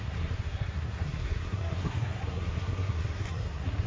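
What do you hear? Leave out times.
KTM Adventure motorcycle's single-cylinder engine running while being ridden, a steady low rumble with no big changes in revs.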